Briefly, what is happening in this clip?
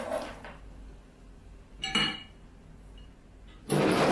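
A kitchen knife and cut carrot being handled on a plastic cutting board and a plate: a few separate scrapes and knocks.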